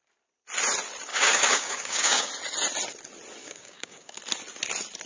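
Dry fallen leaves crackling and rustling as a hand scrapes leaf litter and sandy soil away from a mushroom in the ground. It starts suddenly about half a second in, with a few sharper snaps, and grows quieter towards the end.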